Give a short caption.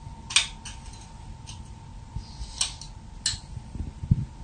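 A smartphone being tapped and handled: a dozen or so sharp, irregular clicks, some in quick pairs, over a faint steady high-pitched tone.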